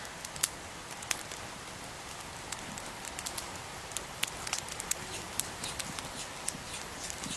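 Wood fire of thin sticks crackling under a blackened cooking pot: sharp, irregular pops and snaps, a few much louder than the rest, over a steady hiss.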